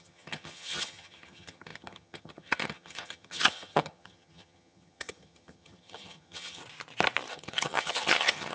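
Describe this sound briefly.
Paper sticker sheets being handled: stickers peeled off their backing and pressed down onto notebook paper, with paper rustling and crinkling in irregular bursts.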